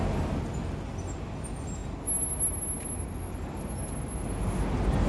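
City street traffic: a steady low rumble of passing cars, with two brief sharp knocks a little over half a second in and a faint high whine in the middle.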